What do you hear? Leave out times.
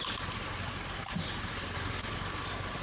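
Wild Asian elephant herd in forest brush: scattered twig snaps and rustles over a steady background hiss, with a few short high chirps.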